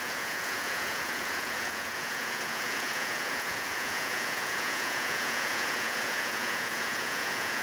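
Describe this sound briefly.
Heavy rain falling steadily onto a wet paved street, an even hiss of drops striking the surface.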